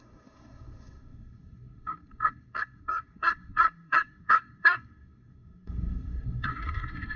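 Wild turkey calling: a run of nine short yelps, about three a second and growing louder. About a second later an Osceola gobbler gives a rattling gobble, over a low rumble.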